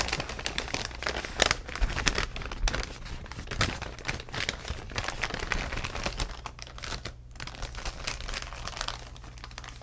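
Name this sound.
paper bag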